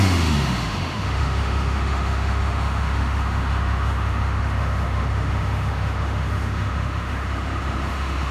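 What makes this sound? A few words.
diesel engine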